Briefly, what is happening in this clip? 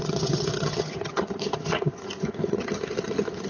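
Hand work on small parts of a model car: scraping and rubbing with scattered sharp clicks and taps, over a faint steady hum.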